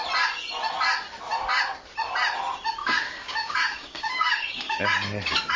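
Barnyard poultry flock calling without pause, many short overlapping calls, with a brief deeper call about five seconds in.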